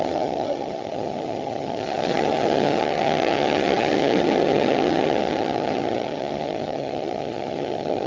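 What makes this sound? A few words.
ocean surf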